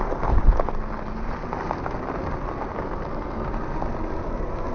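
Lectric e-bike tyres rolling over gravel: a steady crackling crunch over a low rumble.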